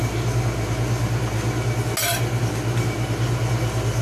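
A metal spatula clinks once against a ceramic plate about two seconds in, over a steady low hum.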